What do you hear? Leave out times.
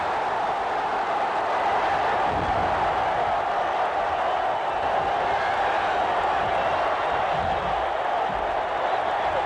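Large stadium crowd cheering a goal.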